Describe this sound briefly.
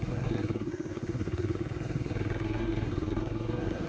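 Motorcycle engine running as the bike pulls away and climbs a narrow lane.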